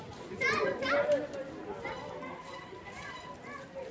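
Children's voices shouting and calling out in play, the loudest high calls about a second in, with quieter voices chattering around them.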